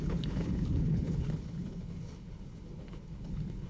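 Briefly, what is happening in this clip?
Thunderstorm: steady heavy rain with thunder rumbling.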